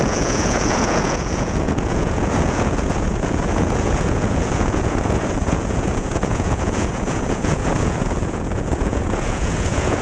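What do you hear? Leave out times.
Skydiving freefall wind rushing over a GoPro camera's microphone: a loud, steady rush of noise.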